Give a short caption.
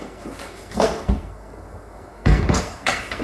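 Kitchen handling noises: about five separate knocks and clatters as a plastic cutting board and a knife are set down on a stone countertop and things are moved about.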